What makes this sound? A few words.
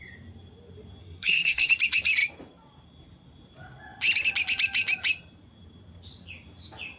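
leafbird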